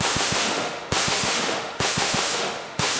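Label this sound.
rifle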